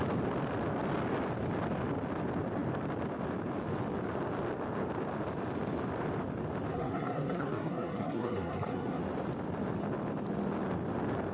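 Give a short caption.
Wind rushing over a phone's microphone on a moving motorcycle, a loud, steady buffeting roar that hides the bike's own engine.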